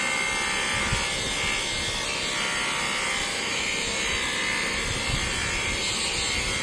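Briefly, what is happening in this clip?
Handheld electric massager buzzing steadily as it is pressed against a patient's back, with small uneven low thumps as its head works on the body.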